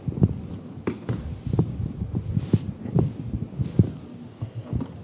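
Footsteps on a stage floor: irregular soft, low thumps about every half second.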